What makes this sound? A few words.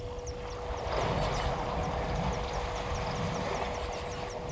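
elephant wading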